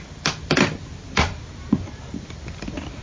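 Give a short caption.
Plastic Lego bricks clicking and clattering as they are handled and pressed onto the baseplate: a dozen or so irregular sharp clicks.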